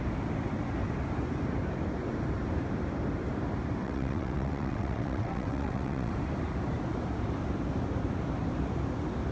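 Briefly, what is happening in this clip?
Steady, loud rushing roar of a blast furnace during a tap: molten iron pouring from the opened tap hole and running down the cast-house runner, sparks showering.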